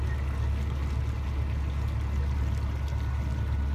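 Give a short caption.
Boat engine running steadily at low cruising speed, a deep even hum, with water washing past the hull.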